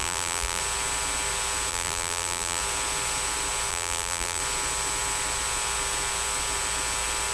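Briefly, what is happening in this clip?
Steady electrical hum and hiss from the sound system: several constant tones and a thin high whine that do not change, with no voice.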